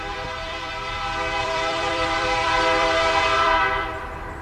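Air horn of a Lake State Railway diesel freight locomotive sounding one long blast, a steady chord of several notes that ends about four seconds in.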